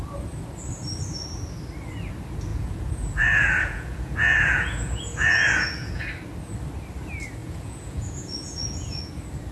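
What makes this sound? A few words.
crow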